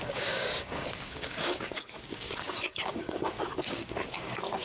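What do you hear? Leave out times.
Close-up eating sounds of a person biting and chewing spiced sheep's head meat: an irregular run of short clicks, crunches and mouth noises.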